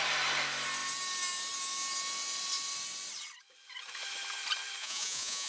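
TACKlife TJS02A barrel-grip jigsaw cutting through a wooden board, the blade rasping through the wood with a faint steady whine from the motor. The sound cuts out abruptly about three seconds in and comes back much fainter.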